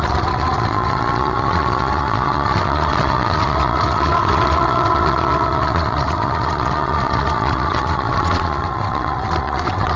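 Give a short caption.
ATV engine running as the quad is ridden along a sandy dirt trail, over a heavy low rumble.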